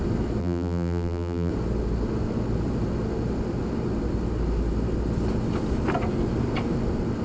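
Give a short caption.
SsangYong Korando's 2.9-litre five-cylinder turbodiesel running steadily under light load with a low rumble, its pitch rising and falling slightly.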